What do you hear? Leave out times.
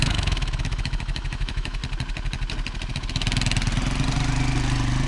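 Small engine of a homemade all-wheel-drive motorcycle being kick-started after the bike was drowned in water: a few sputtering strokes.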